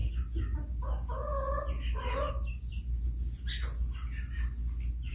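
Chickens clucking and calling: short clucks near the start, then two longer drawn-out calls about a second in, and a few more short calls later, over a steady low hum.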